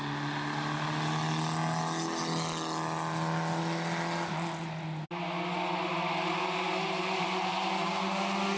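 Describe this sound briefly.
Hillclimb race cars at full throttle, one after another, each engine revving up hard and dropping back as it shifts gear. The sound changes abruptly several times as one car's run gives way to the next.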